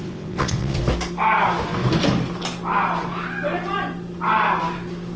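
A voice answering in short, quieter phrases, with a few knocks and handling noises about half a second in, over a steady low hum.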